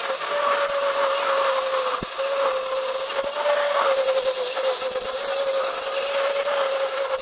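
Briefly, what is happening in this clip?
Handheld angle grinder cutting grooves into a row of red clay bricks: a steady motor whine with gritty grinding noise over it that swells and fades as the disc is pushed along the bricks.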